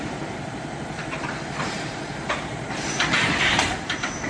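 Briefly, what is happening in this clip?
CNC welded wire mesh machine running, a continuous mechanical clatter.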